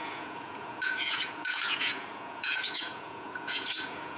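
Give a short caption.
A spoon scraping and clinking against the inside of a bowl in about six short bursts, scraping thick pesto out onto spaghetti.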